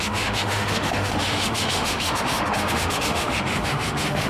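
Hand-held sheet of sandpaper rubbed in quick back-and-forth strokes over the painted edge of a van's brake light opening, rasping steadily as it loosens caked dirt.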